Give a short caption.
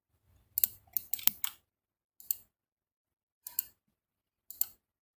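Computer mouse buttons clicking.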